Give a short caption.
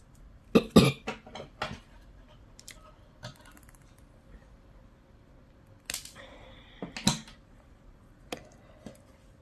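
Handling noise from working a thin wire into a crocheted doll on a tabletop: a dozen or so sharp clicks and taps at irregular intervals, with brief rustles.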